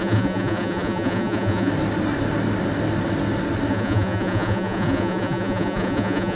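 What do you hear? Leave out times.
Boeing 767-300 jet engines at low taxi power, heard inside the passenger cabin: a steady rumble and hum with a constant high whine on top.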